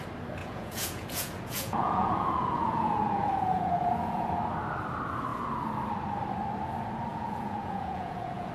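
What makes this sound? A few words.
siren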